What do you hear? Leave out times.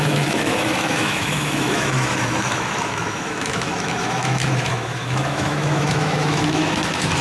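Electric motor and gears of an HO-scale model steam locomotive humming as it runs along the track, the hum wavering in pitch and level.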